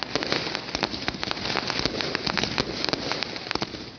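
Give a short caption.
Fireworks display: aerial fireworks and firecrackers going off in a dense, continuous string of bangs.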